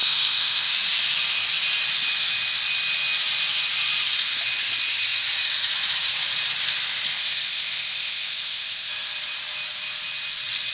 Hydrophone noise pollution at Karaköy, Istanbul
noisy underwater environments because of boat traffic